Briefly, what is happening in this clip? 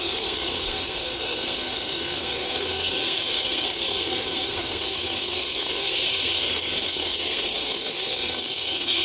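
A chorus of insects, such as cicadas, shrilling in the trees.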